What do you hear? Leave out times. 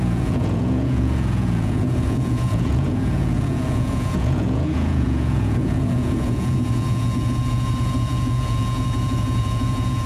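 1998 Chevy van's 5.7-litre V8 running from inside the cab with the engine cover off.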